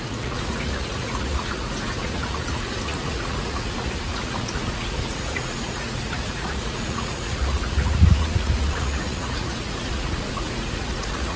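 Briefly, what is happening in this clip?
Heavy rain falling steadily during a thunderstorm.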